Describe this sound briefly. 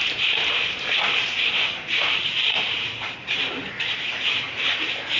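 Spatula stirring and scraping a dry mix of roasted semolina and sugar around a brass pot: repeated, irregular gritty scrapes over a steady hiss.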